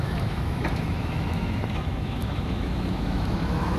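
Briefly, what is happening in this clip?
Engine of a belt-driven sugarcane crusher running steadily with a low, even hum.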